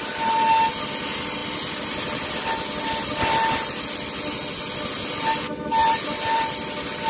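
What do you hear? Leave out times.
CNC milling machine engraving a metal die blank with a fine-pointed cutter, with a steady hiss from a nozzle aimed at the cutter. A high tone from the cutting comes and goes.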